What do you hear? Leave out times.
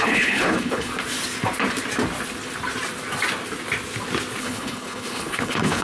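Piglets moving about on a wooden plank floor with straw: irregular hoof clicks, knocks and scuffs.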